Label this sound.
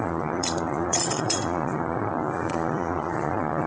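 ice cubes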